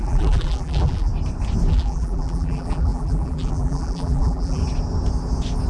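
Inside a city bus: steady low engine and road noise with frequent light rattles and squeaks, and a faint steady engine tone in the second half.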